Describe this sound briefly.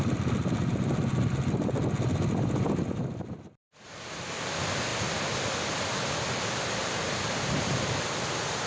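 Steady rushing of muddy floodwater pouring over a concrete dam spillway and churning down the river below.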